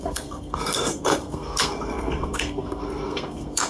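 A person biting and chewing watermelon: a handful of short, sharp, wet crunches and mouth smacks, spaced unevenly.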